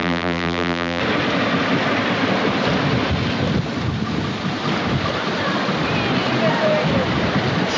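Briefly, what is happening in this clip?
A small tour boat's engine running steadily under wind and sea noise, with faint voices.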